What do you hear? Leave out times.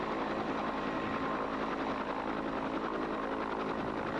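Bell UH-1H Huey helicopter running on the ground: its Lycoming T53 turboshaft and main rotor make a steady, unchanging whine and rotor noise.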